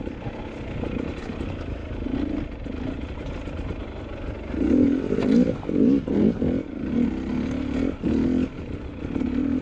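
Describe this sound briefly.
Motorcycle engine running as it is ridden over rough creek-bed ground, the throttle opened in several short bursts between steadier running, with a few knocks.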